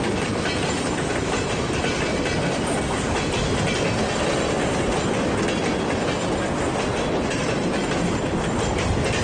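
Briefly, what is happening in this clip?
Freight train of tank cars and covered hoppers rolling steadily past: a continuous rumble of steel wheels on rail with a dense run of clicks and knocks as the wheels cross the rail.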